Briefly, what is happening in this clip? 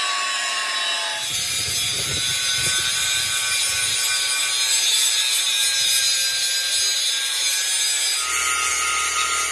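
A workshop power tool running under load on metal: a steady whine over a hiss. The sound changes abruptly several times, and the whine slides in pitch a couple of times as the machine speeds up or slows.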